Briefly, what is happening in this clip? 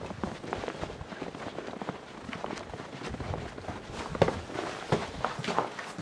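Footsteps of a person walking over snow-covered brick paving and into a brick watchtower.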